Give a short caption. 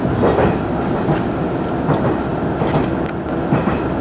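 KiHa 110-series diesel railcar running at speed, heard from inside the carriage: a steady rumble of engine and wheels, with short irregular clicks and knocks from the wheels on the track.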